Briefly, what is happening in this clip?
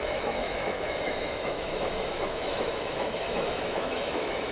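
LGB G-scale model train running along its track: a steady rolling rattle with fast, regular clicking of the wheels over the rails, and thin high steady tones above it.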